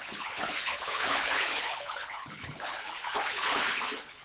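Water poured from a cup over a puppy in a bathtub, splashing into the bathwater in two long pours.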